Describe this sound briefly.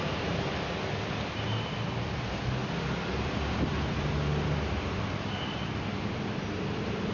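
Steady low rumbling background noise, unbroken throughout, with no clear events standing out.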